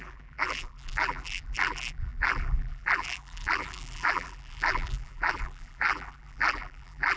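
A dog barking in a steady, regular rhythm, about three barks every two seconds, during the protection phase of a working-dog trial.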